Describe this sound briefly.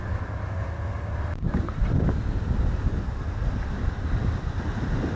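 Wind blowing across the camera microphone: a steady low rumble with an even hiss above it.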